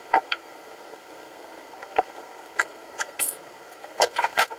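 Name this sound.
wood pieces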